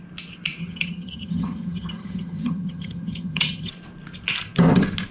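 Small plastic power seat switch parts being handled by hand during reassembly, making scattered light clicks and ticks, with a louder burst of clicks about four and a half seconds in.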